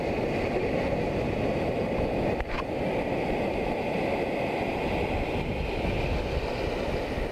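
Ocean surf breaking and foaming whitewater washing around the shallows, a steady rush with a deep rumble underneath. A brief click about two and a half seconds in.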